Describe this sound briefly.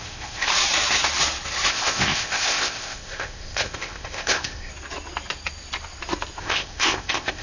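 Thin plastic bags rustling and crinkling as they are handled and pulled open.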